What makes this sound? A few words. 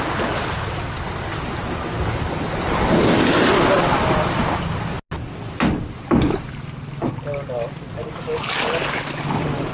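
sea waves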